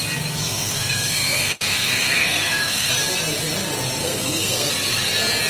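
Bakso meat-dough mixing machine running, its rotating stainless-steel bowl and belt drive making a steady, hissy mechanical noise. The noise cuts out for an instant about one and a half seconds in.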